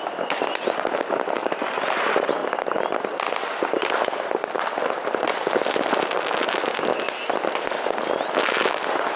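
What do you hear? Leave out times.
Dense New Year's fireworks: a continuous barrage of bangs and crackling from rockets and firecrackers.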